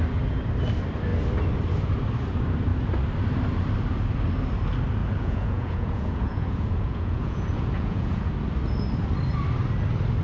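Steady street traffic noise with a low rumble.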